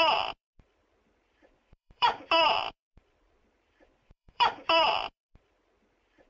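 Tokay gecko calling its 'to-kay' call three times, about two and a half seconds apart. Each call is a short note followed at once by a longer one.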